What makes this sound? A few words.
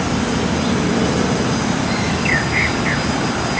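bird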